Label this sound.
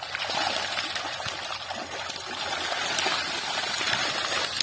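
fish splashing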